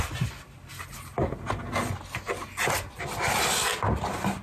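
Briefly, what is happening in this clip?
Disc cases and cardboard packaging being handled: a string of sharp clicks and knocks, with soft rustling between them.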